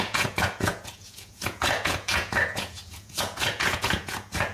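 A deck of tarot cards being shuffled in the hands: quick soft slaps of card on card, several a second, in short runs with brief pauses between.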